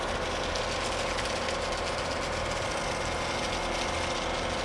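Cargo ship's engine running steadily as the vessel moves slowly along the river: a low rumble with a constant mid-pitched hum.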